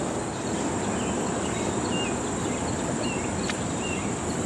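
Steady high-pitched insect chorus over steady outdoor background noise, with a few short chirps and one faint click about three and a half seconds in.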